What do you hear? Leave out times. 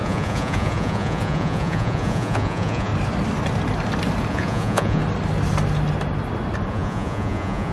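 Steady low mechanical hum, like an engine or motor running.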